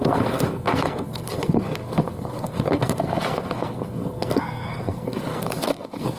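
Cardboard shipping box being opened by hand: a string of scrapes, rustles and short knocks of cardboard and packing tape, with a brief squeak about four and a half seconds in.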